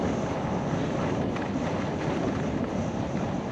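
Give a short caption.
Wind rushing over the camera microphone during a ski descent, with skis hissing and scraping over packed snow.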